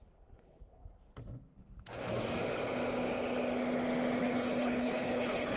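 Handheld hair dryer switched on about two seconds in, then running steadily: a loud rush of air with a steady low hum. It is blowing on a truck door lock that has frozen solid in minus-30 cold, to thaw it.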